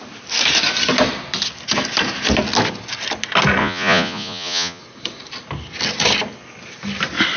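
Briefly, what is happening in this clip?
Irregular knocks, clicks and scraping of a Saab 9-3 sunroof assembly's frame being handled and tilted down out of the roof by hand, in scattered bursts with short pauses.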